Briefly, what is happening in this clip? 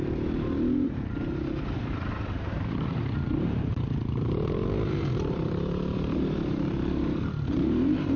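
Crossfire Cross X 250 SE dirt bike engine running under way, its revs rising and falling as the throttle is worked over rough ground.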